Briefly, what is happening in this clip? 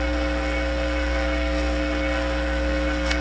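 Steady electrical mains hum, one low tone with evenly spaced overtones.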